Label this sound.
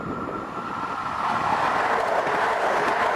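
train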